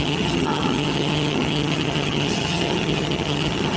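Holztek HT-R4D four-head CNC router running, a steady machine whine and hum with a couple of faint ticks.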